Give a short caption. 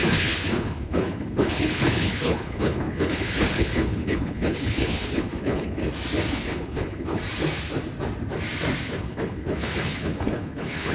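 Ivatt Class 2MT steam tank locomotive working a goods train.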